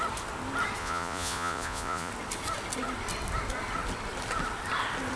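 A short, high animal call repeated about twice a second, with faint clicks and rustling in the middle.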